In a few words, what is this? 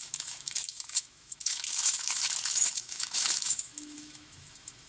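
plastic bag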